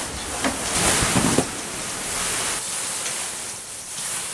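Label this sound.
bedding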